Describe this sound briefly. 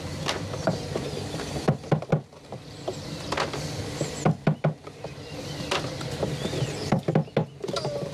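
Wooden beehive frames knocked and clattering as they are tapped out and handled after steaming, shaking loose the melted comb residue. The knocks are sharp and irregular, over a steady hiss of steam venting from the melter.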